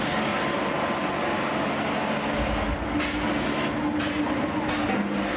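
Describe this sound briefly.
Loud, steady mechanical noise with a constant multi-tone hum, like machinery running in a workshop. A deep low rumble cuts in and out several times.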